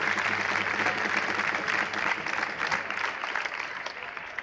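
Crowd applauding, many hands clapping, dying away over the last couple of seconds.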